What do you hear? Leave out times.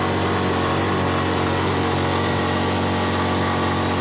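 Yamaha Rhino 450 UTV's single-cylinder four-stroke engine running steadily while driving, heard from inside the open cab with road and wind noise.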